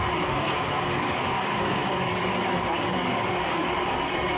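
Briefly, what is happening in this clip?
Steady mechanical noise with a constant hum, at an even level throughout, over faint indistinct voices.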